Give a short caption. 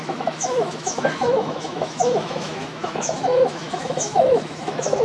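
Domestic pigeons cooing in a run of short low calls.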